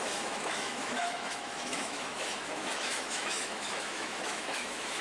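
Freight train of flatcars rolling past close by, its wheels clattering over the rail joints: a steady rumble with repeated irregular clicks.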